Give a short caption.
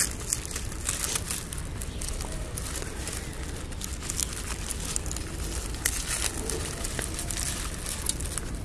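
Hands crumbling compacted potting substrate and teasing apart the dense root ball of an Echeveria elegans colony: a scattered crackle and crinkle of soil, dry roots and dead leaves.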